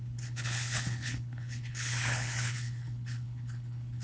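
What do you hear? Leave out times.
Soft rustling and a few light clicks of a paperback book's pages being handled, over a steady low hum.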